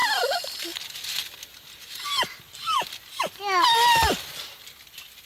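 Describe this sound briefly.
A dog whining and yelping.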